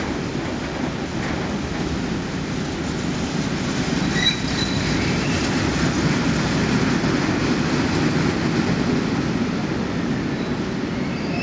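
Freight train of covered wagons rolling past close by: a steady rumble of wheels on rail. A sharp click with a brief high squeal comes about four seconds in, and faint squeals come again near the end.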